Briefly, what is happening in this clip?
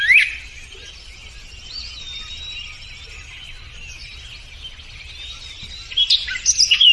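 Birds chirping and calling.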